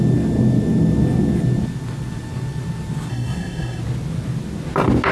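A small metal tool scraping and cutting the soft clay at the end of a freshly cast slip-cast handle, soft and scratchy, easing off about one and a half seconds in. A few sharp knocks about four and a half seconds in.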